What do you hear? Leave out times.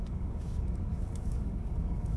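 Steady low rumble of running machinery in the background, with a few faint clicks and scrapes of a metal tool on battery terminals and cable lugs.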